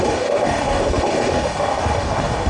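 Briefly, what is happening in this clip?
Train running on the rails.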